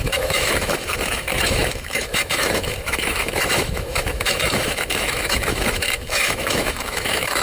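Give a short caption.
Alpine touring skis scraping and hissing over snow in downhill turns, with wind rumbling on the microphone.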